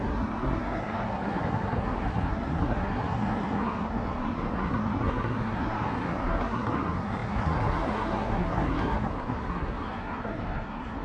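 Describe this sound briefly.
Steady road traffic noise: cars passing on a busy city street.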